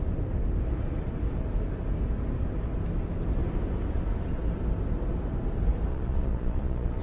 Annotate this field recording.
binaural soundwalk through the main station, the city, the country & me: may 12, 2014